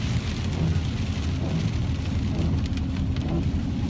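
Heavy rain beating on a moving car, a steady hiss with scattered drop ticks, over a steady low rumble of road and engine noise.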